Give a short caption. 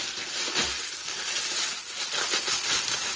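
Gold foil wrapper of a spiral ham crinkling and crackling as it is pulled open by hand.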